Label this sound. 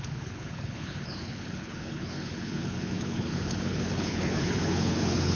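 rumble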